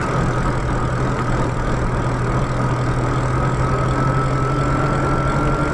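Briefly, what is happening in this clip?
Electric bike cruising along a street: the motor's thin whine drifts slowly up and down with speed over a steady rush of tyre and wind noise.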